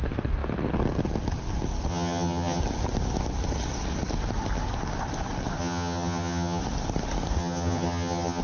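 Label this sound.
rain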